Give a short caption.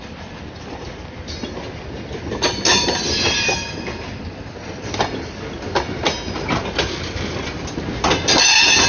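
Open-top freight wagons rolling slowly past with a steady clickety-clack of wheels over rail joints.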